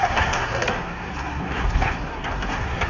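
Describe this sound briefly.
Demolition excavator working a grab on a house's timber roof.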